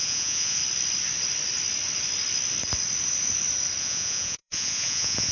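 Steady high-pitched chorus of insects in forest scrub. A short bird chirp comes about one and a half seconds in, and a single click a second later. The sound drops out for an instant just before the end.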